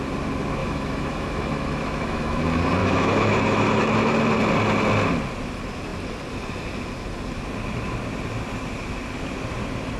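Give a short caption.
Personal watercraft engine running low.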